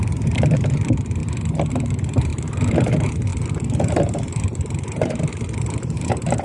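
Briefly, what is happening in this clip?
Steady low rumble with frequent irregular knocks and clicks from a heavy boat rod and reel being worked while fighting a fish, with a few sharper knocks.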